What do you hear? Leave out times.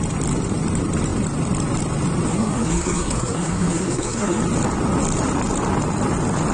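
Motorcycle engine running steadily on the move, with wind buffeting the microphone.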